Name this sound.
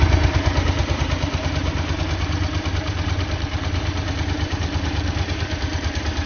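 motorcycle engine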